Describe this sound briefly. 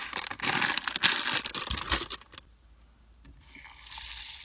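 Dry buckwheat grains poured from a plastic bag into an empty cooking pot.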